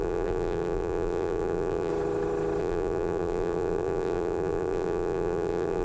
Kochanowskiego, Poznan - tape deck
recorder placed against a tape player. sound of the tape motor running and swish of the tape on the heads. (roland r-07 internal mics)